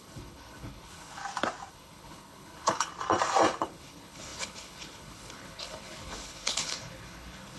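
Handling noises: scattered clicks, knocks and rustles as a ceramic mug is moved on the tabletop and a disposable face mask is lifted off it and put on, loudest around three and a half seconds in.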